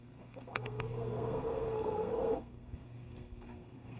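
A hen in a straw nest box giving a low, drawn-out grumbling call for nearly two seconds that cuts off abruptly, after a few sharp clicks just under a second in.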